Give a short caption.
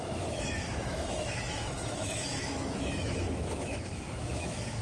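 Double-stack container freight train rolling past close by: a steady low rumble of wheels on rail.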